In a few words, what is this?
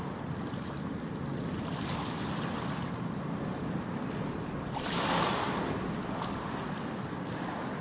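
noise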